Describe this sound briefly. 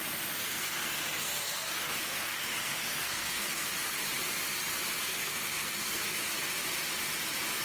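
Vacuum cleaner running steadily, drawing air through a brush nozzle on its hose: a constant high hiss.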